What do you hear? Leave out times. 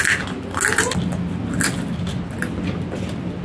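Popcorn being bitten and chewed, taken up by mouth from a pile on newspaper.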